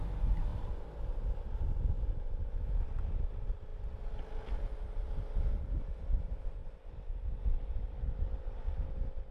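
Wind buffeting the microphone with an uneven low rumble, and a faint steady mechanical hum that sets in about half a second in.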